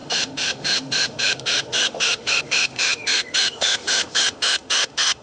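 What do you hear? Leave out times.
Battery-powered LGB Stainz garden-railway model locomotive running past with its coaches.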